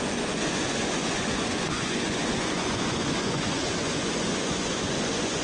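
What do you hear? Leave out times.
White-water mountain stream rushing over boulders beneath a wooden footbridge, a loud, steady rush of water.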